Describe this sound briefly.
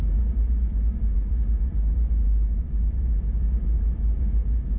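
Steady deep rumble of an off-road vehicle driving slowly over a dirt trail, heard from inside the cab: engine and tyre noise.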